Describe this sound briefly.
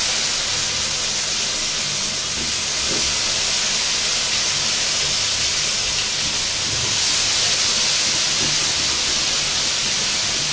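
Pre-boiled giant taro cubes frying in hot oil in an iron kadai, sizzling loudly. The sizzle flares up sharply as they go in.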